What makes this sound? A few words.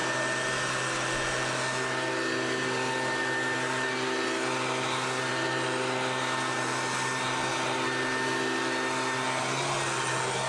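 leaf blower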